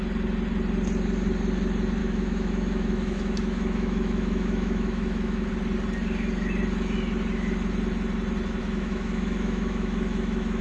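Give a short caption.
Exhaust of an Opel Mokka's four-cylinder petrol engine idling at the tailpipe, steady and even.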